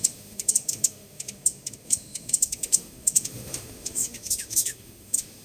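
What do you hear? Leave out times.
A crowd of hummingbirds chipping and chittering at feeders.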